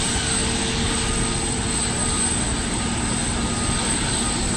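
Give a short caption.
Boeing 747-8F freighter's four GEnx-2B turbofan engines running at taxi idle: a loud, steady rumble with a high whine over it.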